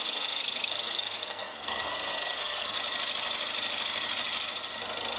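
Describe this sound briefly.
End mill in a milling machine cutting a cast iron part clamped in a vise: a loud, fast, steady buzzing cut that eases off and picks up again a few times as the cutter goes in and out of the metal. It is cutting cleanly without bad chatter, which the machinist calls 'doesn't sound too bad'.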